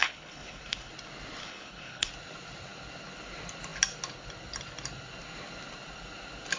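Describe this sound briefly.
Small metal clicks and rattles of a brass oil-line fitting and a small hand tool being handled while the hose is fastened to its bracket.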